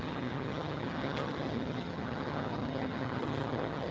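A motor runs steadily with a low hum, with one sharp click about one and a half seconds in.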